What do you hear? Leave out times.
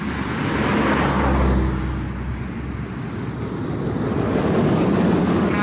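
Train engine rumbling steadily, swelling and fading several times.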